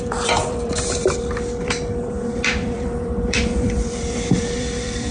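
Raw cornstarch being eaten: a plastic spoon scraping in a plastic tub, with several sharp clicks and taps as a drinking glass and a soda can are handled. A faint steady hum runs underneath.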